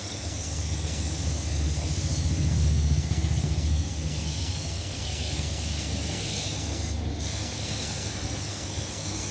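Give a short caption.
Paint spray gun spraying in long steady hisses, broken off briefly a few times as the trigger is let go, over a low steady hum.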